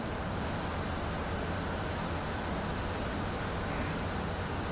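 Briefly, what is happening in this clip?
Steady cockpit noise of a Beechcraft Premier I business jet in cruise: a constant rush of airflow over a low, even hum from its twin turbofan engines.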